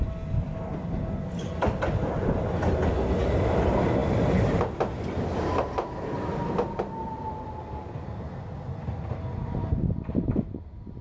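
Tokyu Setagaya Line tram passing close by, its running noise building to a peak and then easing off, with its wheels clacking sharply over the rail joints several times. A thin high whine slides slowly down in pitch as the tram goes by.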